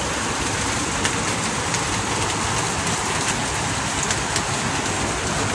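Steady rain falling on a wet road and lawn: an even hiss with a few close drop ticks.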